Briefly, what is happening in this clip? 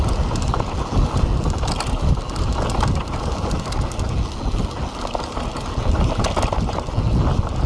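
Mountain bike riding fast down a dirt singletrack: the tyres rumble over the dirt and the bike rattles with many short clicks, while wind buffets the microphone.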